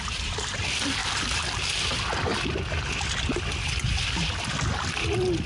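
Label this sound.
foliage rustling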